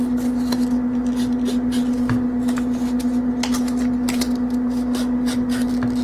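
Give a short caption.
Foam ink dauber dabbing along the edges of a paper strip, making faint irregular scratchy taps and paper rustles, over a steady low hum.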